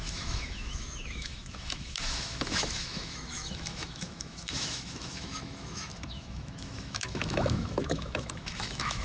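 Handling noise aboard a fishing kayak: a steady low rumble with a few sharp clicks and taps of tackle and reel scattered through, and a little rustling near the end.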